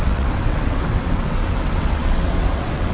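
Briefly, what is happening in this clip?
Street traffic noise with cars passing, under a heavy low rumble.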